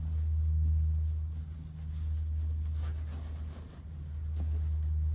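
Wind buffeting the microphone as a low rumble that swells and dips, over faint rustling of chopped straw and a cloth sheet being handled.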